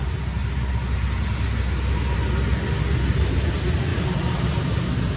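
Steady low background rumble with no distinct events, and a brief high hiss near the end.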